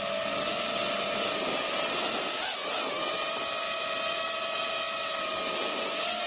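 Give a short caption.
DJI FPV drone's electric motors and propellers whining steadily, heard close up from a camera mounted on the drone.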